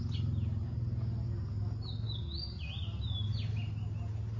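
Birds calling: a string of short whistled notes sliding down and up, mostly in the middle stretch, over a steady low hum.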